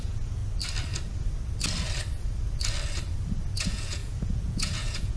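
Meccano-built electromechanical clock ticking, with a short, sharp mechanical click about once a second as its quartz-regulated pendulum beats seconds, over a steady low hum.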